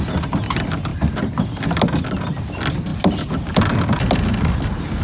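A canoe with metal gunwales travelling down an asphalt road: a steady low rumble with irregular rattling clicks and knocks, the sharpest knock about three seconds in.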